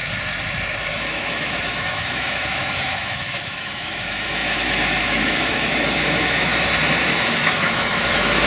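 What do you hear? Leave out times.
060-DA (LDE2100) diesel-electric locomotive with a Sulzer twelve-cylinder engine running as it moves slowly while shunting.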